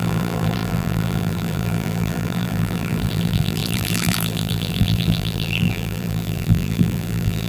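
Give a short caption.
Small birds chirping now and then, short high calls over a low steady hum.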